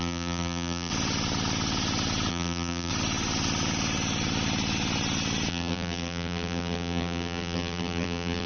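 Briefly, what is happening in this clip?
Homemade engine-driven table circular saw ripping a waru (sea hibiscus) log lengthwise: the engine runs steadily under load while the blade cuts continuously through the wood.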